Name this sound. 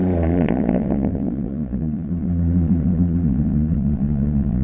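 pickup truck engine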